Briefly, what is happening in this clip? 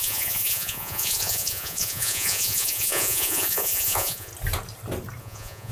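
Kitchen tap running into a sink as a spoon is rinsed under it.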